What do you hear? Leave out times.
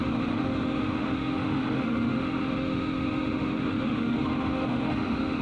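Steady low hum and hiss of a recorded telephone line during a pause in a 911 call, with no voices.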